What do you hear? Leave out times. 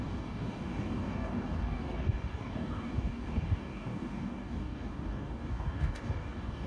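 Passenger trains on a main line. First a train approaches with a faint steady whine.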